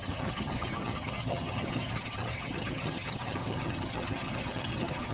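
Water running steadily from a newly replaced wall tap, a continuous splashing rush; it cuts off suddenly near the end.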